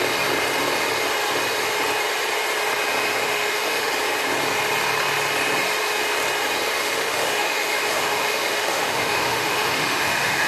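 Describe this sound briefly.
Electric hand mixer running steadily, its beaters whisking eggs and sugar into a pale foam in a stainless steel bowl for a génoise sponge.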